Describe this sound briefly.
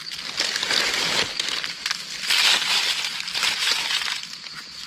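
Rustling and crunching in forest leaf litter, in irregular bursts.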